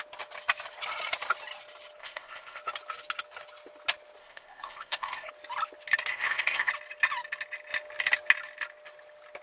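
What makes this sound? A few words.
appliance installation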